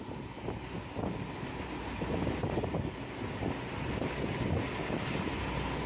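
Motorboat under way: the engine runs steadily while wind buffets the microphone, with water rushing along the hull.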